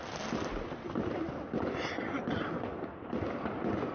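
Fireworks going off overhead: a dense, irregular run of sharp bangs and crackles from many bursts.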